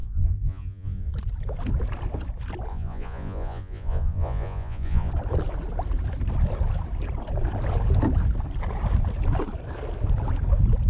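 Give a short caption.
Kayak paddle dipping and splashing in the water stroke after stroke, over a steady low rumble of wind on the microphone.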